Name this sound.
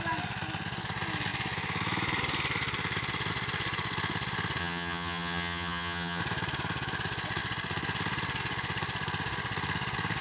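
power tiller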